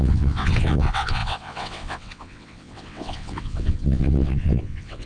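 French bulldog panting hard after play. A low rumble on the microphone covers the first second and a half.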